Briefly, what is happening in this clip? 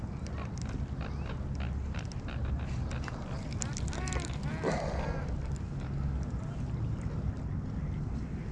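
Waterfowl calling from the pond.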